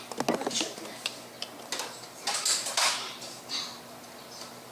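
Plastic clicks and knocks from a Nerf foam-dart blaster being handled and primed, with two short hissing puffs about three seconds in.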